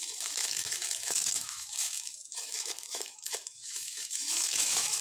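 Clear plastic wrap crinkling and rustling as it is handled and pulled off a slate piece by hand, in irregular crackles, with louder bursts about a second in and again near the end.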